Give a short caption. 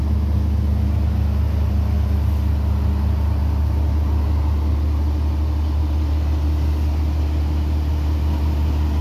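Mahindra Dharti Mitra thresher driven by a Swaraj tractor's diesel engine, running steadily at working speed while crop is fed through it: a constant loud machine drone with a deep hum.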